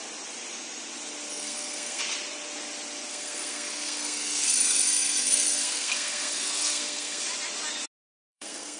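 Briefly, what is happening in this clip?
Workshop noise: a steady machine hum under a constant hiss, with small tool and handling sounds from shutter assembly.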